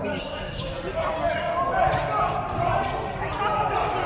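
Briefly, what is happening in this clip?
Basketball game in a large indoor arena: a ball bouncing on the court amid the chatter and calls of spectators and players, with a held call late on.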